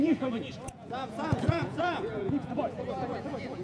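Men's voices talking and calling over one another: speech only.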